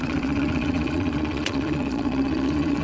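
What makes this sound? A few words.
outboard motor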